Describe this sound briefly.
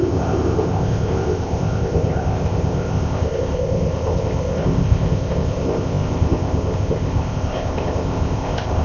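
Jomo Electric Railway 700 series (ex-Keio 3000 series) electric train running, heard from inside the car: a steady rumble of wheels on rail under a motor whine that rises steadily in pitch as the train gathers speed.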